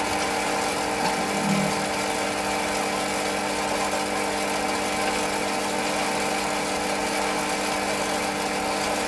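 Metal lathe running steadily at a slowed spindle speed while a 5.5 mm drill bit drills out the bore of a small stepper-motor pulley, giving a steady machine hum.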